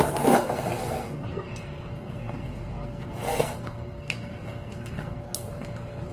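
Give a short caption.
Eating sounds: noodles slurped up from a bowl, with small clicks of chopsticks and spoon against dishes.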